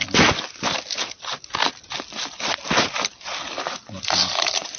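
A hand scraping and scooping loose gravelly soil and small stones, an irregular crunching and scratching.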